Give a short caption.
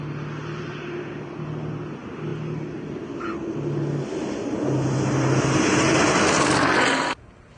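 KAMAZ rally truck's diesel engine running hard as the truck charges along a dirt track.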